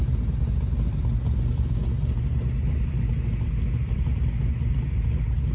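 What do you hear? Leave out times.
Car engine running with a loud, deep exhaust rumble.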